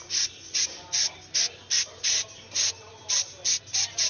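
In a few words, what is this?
spray can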